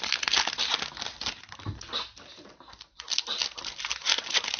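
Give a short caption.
Foil trading card pack wrappers being torn open and crinkled by hand, in three stretches of crackling with short lulls between.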